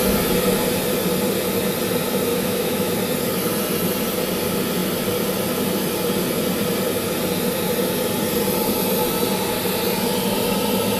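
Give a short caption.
Pink noise test signal played loud and steady through Promax PL210AR loudspeakers to measure their frequency response, its energy heaviest around 200 and 500 Hz.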